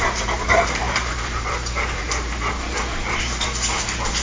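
A dog panting over a steady low hum.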